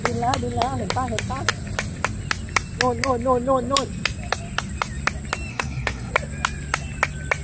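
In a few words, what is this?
clapping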